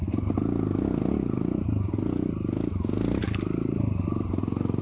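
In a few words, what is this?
dirt bike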